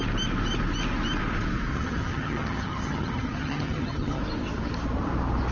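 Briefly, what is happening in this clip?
A small bird calling.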